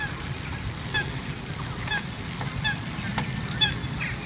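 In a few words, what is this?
goose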